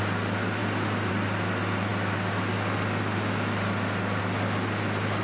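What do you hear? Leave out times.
Penta TMR feed mixer running as its auger turns hay and forage in the tub: a steady, loud low machine drone.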